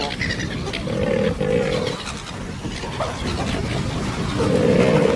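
A crowded flock of Australian pelicans giving low, drawn-out animal calls, heard three times: about a second in, around two seconds in and near the end, over a noisy background.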